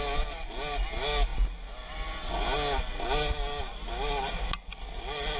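Motocross bike engine revving up and dropping back over and over, each rise and fall lasting about half a second, with a short dip about four and a half seconds in.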